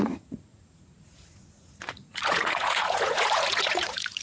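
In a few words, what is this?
water splashing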